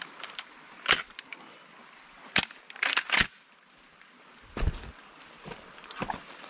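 Dry leaves and twigs crackling and snapping in forest undergrowth in a string of sharp cracks, with a quick cluster about three seconds in and a duller, deeper thump about five seconds in.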